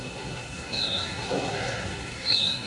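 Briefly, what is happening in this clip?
A rooster crowing.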